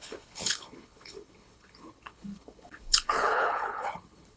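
Close-miked mouth sounds of a man chewing burger: faint wet clicks and smacks. A little over three seconds in come a sharp click and a loud breathy exhale lasting about a second.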